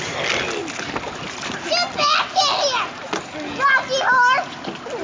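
High-pitched children's shrieks with a wavering pitch, in two bursts about one and a half and three and a half seconds in, over a steady rush of splashing water.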